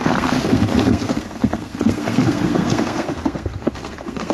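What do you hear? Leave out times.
Clumpy clay soil tipped out of a plastic tub into a plastic bucket.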